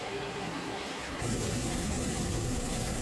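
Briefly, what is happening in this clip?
Helicopter engine and rotor running, heard in three cuts. First from beside it on the ground.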